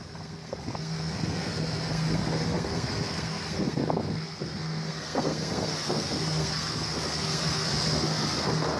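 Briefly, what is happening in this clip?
Outboard motor of a small motorboat running steadily at cruising speed with a constant low hum, over the rushing hiss of the wake and spray. Wind buffets the microphone throughout.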